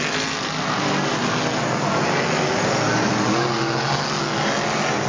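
Dirt modified race cars' engines running as they circle a dirt oval, a steady engine noise with no break.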